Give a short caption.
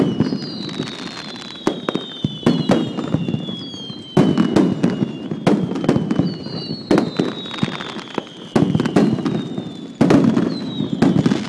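Rapid-fire fireworks of small No. 2 (about 6 cm) shells: a steady run of bangs and crackling bursts.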